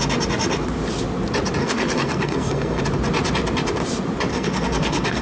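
A plastic scratcher scraping the coating off a paper scratch-off lottery ticket in rapid, steady back-and-forth strokes, uncovering the play spots.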